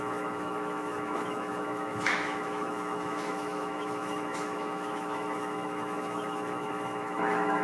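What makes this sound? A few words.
electrical hum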